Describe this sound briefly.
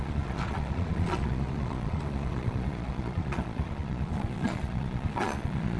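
A small engine running steadily at idle, with road traffic swelling past several times.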